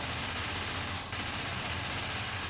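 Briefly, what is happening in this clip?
Big Thunder Mountain Railroad mine-train roller coaster heard from on board: a loud, steady rumble and clatter of the train running along its track.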